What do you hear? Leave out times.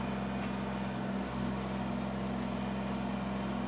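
Tractor's diesel engine running at a steady speed, with no revving.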